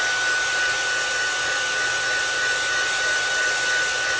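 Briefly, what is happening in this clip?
Craft embossing heat tool running, blowing hot air with a steady rush and a thin steady high whine, heating clear glitter embossing powder on a stamped card so it melts.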